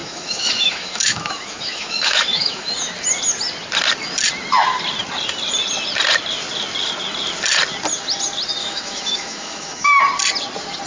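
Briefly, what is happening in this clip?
Wild birds chirping and calling.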